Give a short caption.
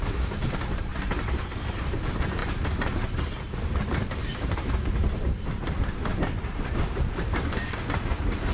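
Freight train cars, covered hoppers and tank cars, rolling past close by.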